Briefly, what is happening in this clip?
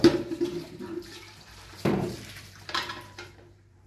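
Tap water gushing and splashing into a large steel cooking pot in a metal sink as it is rinsed, coming in several bursts, with clanks of the metal pot.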